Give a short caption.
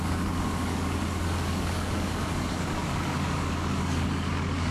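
Claas Mega combine harvester's diesel engine running steadily as it unloads shelled corn into a trailer: a loud, deep, even drone.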